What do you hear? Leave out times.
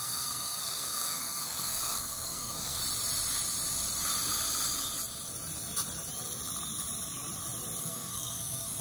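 Dental saliva ejector sucking steadily, a continuous hiss with a faint squealing tone.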